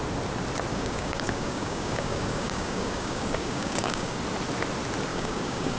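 Footsteps on a dry bush track: scattered short, irregular clicks and crackles over a steady low hiss.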